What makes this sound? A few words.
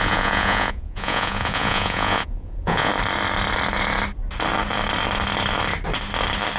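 MIG welder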